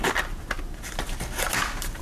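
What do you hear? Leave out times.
Cardboard game box being handled and its bottom flap pried open.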